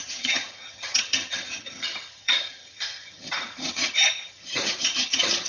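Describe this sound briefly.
A knife cutting lemon pieces on a plate: irregular taps and scrapes of the blade against the plate.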